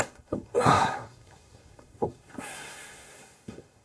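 Home Handyman trigger clamp being squeezed hard: several sharp clicks from the clamp's trigger mechanism, with a loud strained breath of effort about half a second in and a long breath out near the end.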